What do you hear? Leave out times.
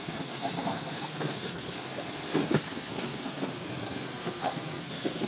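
Compressed-air paint spray gun hissing steadily as it sprays.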